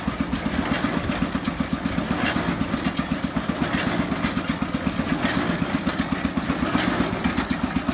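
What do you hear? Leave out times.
Moteur Bernard single-cylinder stationary engine running steadily with a fast, even beat, driving an Aebi ABC 45 straw press by a flat belt; the press's mechanism adds knocks and a slow regular swell as it works.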